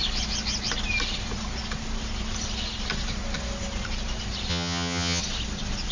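Outdoor background: a steady low hum with faint bird chirps over it, and a few light clicks as the plastic helmet visor is handled.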